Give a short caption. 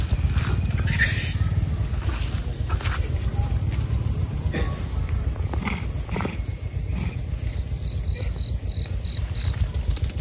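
A steady, high-pitched insect chorus drones throughout, with short runs of rapid chirps from another insect a few times, over a low rumble and scattered faint rustles and ticks.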